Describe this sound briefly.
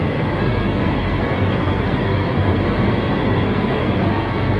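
Motorcycle engine running steadily under way, with road noise.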